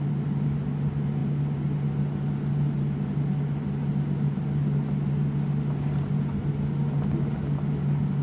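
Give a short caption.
Steady cabin noise of a jet airliner taxiing, heard from inside: a constant low hum with an even rush over it, unchanging in level.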